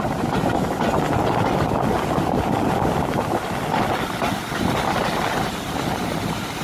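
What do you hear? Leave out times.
Railway coaches rolling at speed, heard from the carriage window: a steady rumble of wheels on rail with irregular sharp clicks and clacks as the wheels cross rail joints and pointwork.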